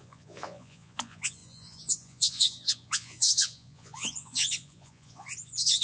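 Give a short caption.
Baby monkey squealing in short, high-pitched cries, repeated over and over with short pauses.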